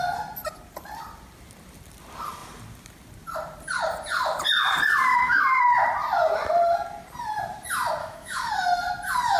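Poochon puppies whining: a string of high whimpers, each sliding down in pitch, briefly, then after a pause of about two seconds coming thick and loud from about four seconds in.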